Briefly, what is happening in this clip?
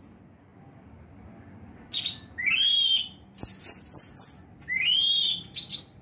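Orange-headed thrush (anis merah) singing: a varied run of high, quick phrases.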